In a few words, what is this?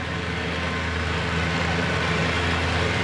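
tractor engine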